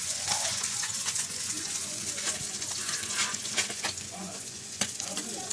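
Paniakhia fish shallow-frying in hot oil in a black pan: a steady sizzling hiss with frequent sharp crackles and pops.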